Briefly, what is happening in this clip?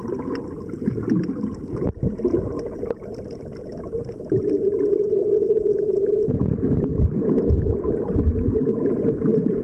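Muffled underwater water noise picked up by the camera while snorkeling: a steady, low, churning wash with gurgles and faint clicks.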